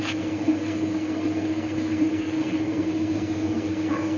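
Massey Ferguson 260 diesel tractor engine idling with a steady hum, and a single sharp click shortly after the start.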